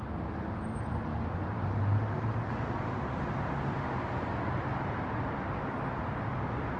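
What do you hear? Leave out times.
Steady hum of distant city traffic.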